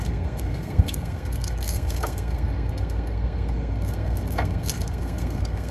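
A few sharp clicks spread out over a faint plastic rustle: zip ties being cut off a snow blower's bubble-wrapped control rods.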